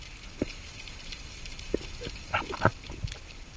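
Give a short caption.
Underwater ambience: a steady high crackling hiss, broken by about ten scattered sharp clicks.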